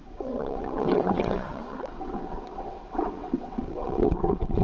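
Water sloshing and splashing around an action camera held at the water surface as a swimmer moves through a cave pool; irregular, with the loudest splashes near the end.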